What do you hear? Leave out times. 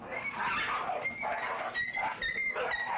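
Askal street dogs fighting.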